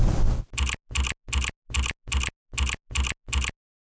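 Keyboard keystrokes, about eight in an even rhythm of roughly two and a half a second, each a quick double click; they stop near the end.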